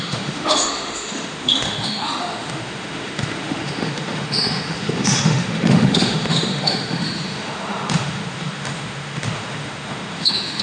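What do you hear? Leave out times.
Basketball bouncing on a wooden sports-hall floor during play: sharp bounces at irregular intervals, with voices calling across the large, echoing hall.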